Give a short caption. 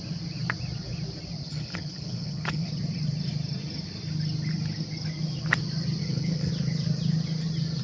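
Steady, high-pitched chorus of insects droning without a break, over a low hum, with scattered faint ticks.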